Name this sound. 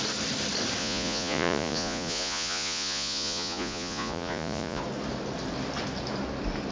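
wok sizzling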